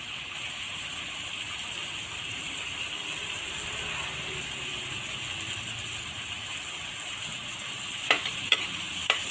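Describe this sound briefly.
Ground meat and shrimp sizzling steadily in hot oil in a metal wok.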